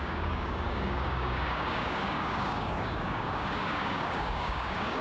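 Nissan 350Z sports cars with VQ35DE V6 engines passing at speed: a low engine note under a rushing whoosh of wind and tyres that swells about one and a half seconds in and eases off toward the end.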